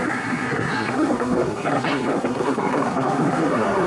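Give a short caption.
A water pump working up and down, giving a steady mechanical noise with a few faint clicks. It is running dry and not yet drawing water because it has not been primed.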